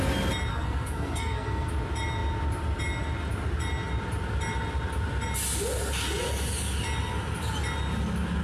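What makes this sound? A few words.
diesel locomotive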